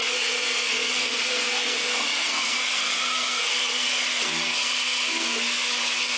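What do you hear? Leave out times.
A small motor-driven machine running steadily, a constant whirring hiss over a low hum.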